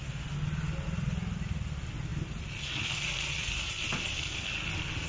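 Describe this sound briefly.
Wok stir-frying of minced pork with holy basil.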